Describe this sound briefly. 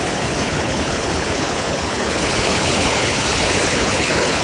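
Steady rush of ocean surf breaking on a sandy beach, mixed with wind.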